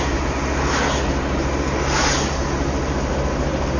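Volkswagen T4 camper van driving on a country road, heard from inside the cab: a steady engine drone under tyre and wind roar. The rushing noise swells briefly twice, about one and two seconds in, as oncoming vehicles pass.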